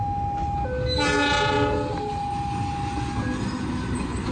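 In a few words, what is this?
train horn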